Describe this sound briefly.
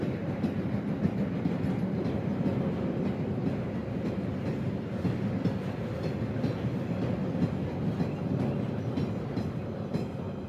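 A freight train of loaded car-carrier wagons rolling steadily past at a level crossing, its wheels rumbling and clattering over the rails.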